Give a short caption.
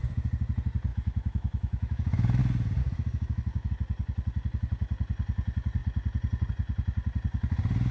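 Royal Enfield Himalayan's 411 cc single-cylinder engine running at low revs.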